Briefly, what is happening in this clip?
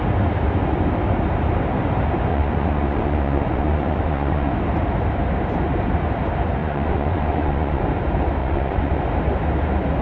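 Fertagus electric commuter train running at a steady speed, heard from inside the carriage: a continuous deep rumble and hiss of the wheels on the rails.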